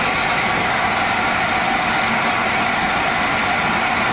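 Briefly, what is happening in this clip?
LNER A4 steam locomotive 4498 standing with steam hissing steadily.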